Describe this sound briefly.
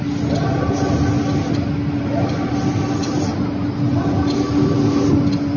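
Automatic spray painting machine at work.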